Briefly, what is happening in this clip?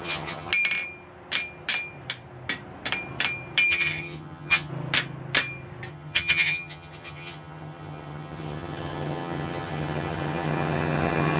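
Hand hammer striking a billhook blade forged from a car leaf spring on a steel anvil.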